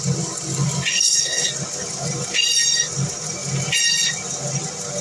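Electric band saw running with a steady low motor hum, its blade giving a high whine four times, about every second and a half, as it cuts through a fish slice by slice.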